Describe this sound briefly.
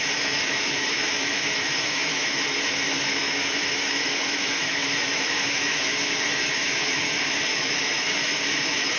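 Large vertical band saw of a trolley sawmill running and sawing through a wooden log carried on its carriage: a loud, steady, high-pitched whir that does not let up.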